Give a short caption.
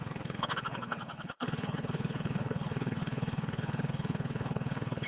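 Small boat engine running steadily at cruising speed, a fast even putter, as the motorized banca travels across the lake.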